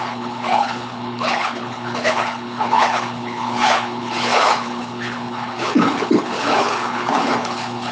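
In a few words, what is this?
juicer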